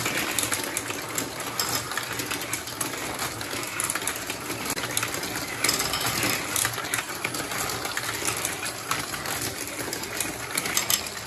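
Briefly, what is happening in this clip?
A steady stream of marbles rattling and clicking through a GraviTrax plastic marble run: many small rolls and impacts overlapping into a continuous clatter.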